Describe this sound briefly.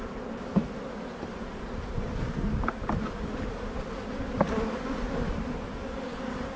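Honeybees humming steadily over an open hive full of bees.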